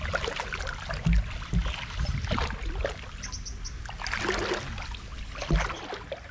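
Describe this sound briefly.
Water sloshing and swishing around legs as people wade through a shallow river, with a few sudden sharp sounds scattered through it.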